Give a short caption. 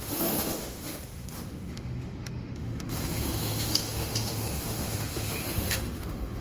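Redcat Volcano EPX RC monster truck with a Hobbystar 3500KV brushless motor driving over loose dirt and gravel.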